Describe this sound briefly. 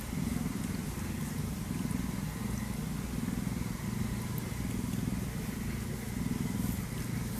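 Domestic cats purring at close range: a steady, low, evenly pulsing rumble, with a few faint ticks.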